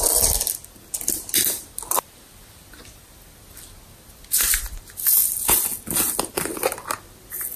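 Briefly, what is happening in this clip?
Close handling sounds of small plastic topping containers: scattered clicks and taps of bottles and lids.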